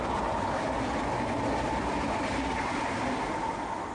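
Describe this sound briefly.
VR Sm3 Pendolino electric express train passing close at speed.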